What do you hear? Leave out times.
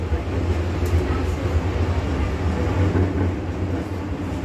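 First-generation MTR M-Train electric multiple unit running, heard from inside the car.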